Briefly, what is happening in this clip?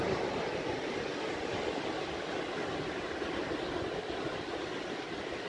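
Sea waves breaking and washing up a pebble beach: a continuous rush of surf that swells and eases as each wave comes in.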